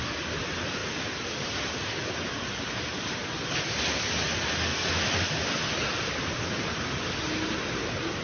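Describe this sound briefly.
Rough sea surf breaking along a rocky shore.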